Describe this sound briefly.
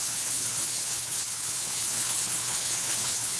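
Heavy rain falling steadily on trees and surfaces.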